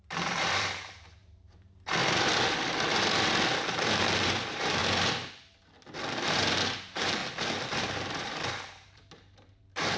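Cordless rotary tool cutting into a plastic concentric vent pipe in several short passes, a gritty grinding that starts and stops. The longest pass runs from about one and a half to five seconds in.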